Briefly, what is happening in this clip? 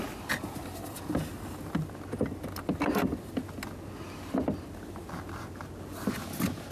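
Irregular clicks, taps and rustles of a plastic blower motor resistor and the surrounding plastic HVAC housing being handled and seated by hand, with a few louder knocks spread through.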